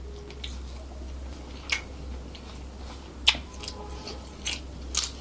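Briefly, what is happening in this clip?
Close-miked chewing of seafood fried rice eaten by hand, with many sharp wet mouth clicks and smacks scattered through it.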